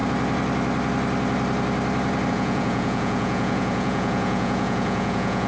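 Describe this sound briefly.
Diesel engine of a popopo riverboat running steadily under way, a constant even beat with no change in speed, heard from on board the wooden boat.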